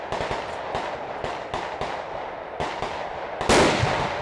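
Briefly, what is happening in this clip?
Gunfire on an outdoor rifle range.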